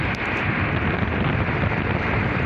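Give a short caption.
Steady wind rushing over the microphone together with the low road rumble of a vehicle driving at speed, with no changes through the stretch.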